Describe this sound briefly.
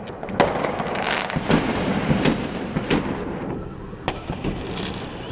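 Fireworks going off around the neighbourhood: scattered sharp bangs.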